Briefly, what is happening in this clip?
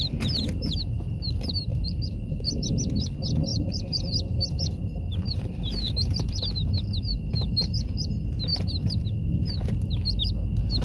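A group of young domestic chicks peeping continuously: rapid, high chirps, each falling in pitch, over a low rumble.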